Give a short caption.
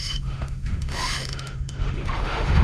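Fishing reel and rod being worked while fighting a hooked snook from a kayak: mechanical clicking and turning, with water splashing as the fish thrashes at the surface.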